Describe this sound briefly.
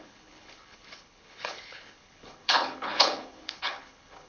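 New Parkside self-bleeding radiator valve being screwed into the radiator's end port and tightened with a spanner: short metallic scraping strokes, a lull.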